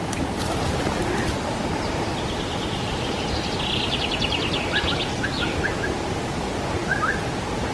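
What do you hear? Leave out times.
A small songbird singing.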